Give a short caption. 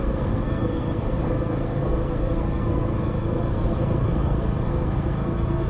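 A vehicle driving slowly along an unpaved gravel road: a steady low engine rumble with tyre and road noise, unchanging throughout.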